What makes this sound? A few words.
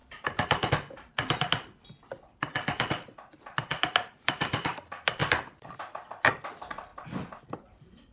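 wood chisel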